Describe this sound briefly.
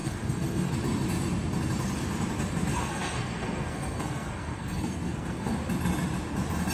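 Freight train of tank cars and covered hoppers rolling past, a steady low rumble of wheels on rail.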